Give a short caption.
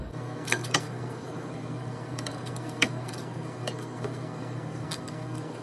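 A ceramic plate clinks and taps against a non-stick pan as cooked rice is tipped in and layered for dum biriyani. There are a few sharp clicks.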